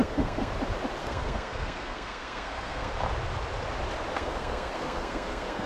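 Virgin River water rushing steadily through the canyon, with a low buffeting of wind on the microphone.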